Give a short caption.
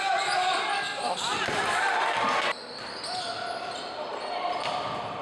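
Live basketball game sound in a large, echoing gym: spectators' and players' voices mixed with a basketball bouncing on the hardwood. The sound changes level abruptly several times where clips are spliced.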